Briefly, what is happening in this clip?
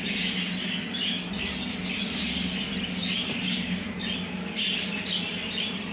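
Many budgerigars chattering and chirping at once, a dense, unbroken twitter, over a steady low hum.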